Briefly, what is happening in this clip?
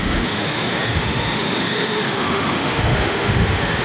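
Cordless electric hair clipper buzzing steadily as it is run over a man's scalp, cutting the hair down close to the skin.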